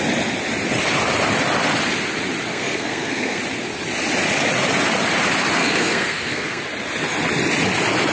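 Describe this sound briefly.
Sea surf breaking and washing up a pebble beach.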